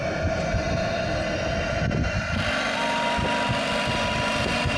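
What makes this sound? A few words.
steam whistle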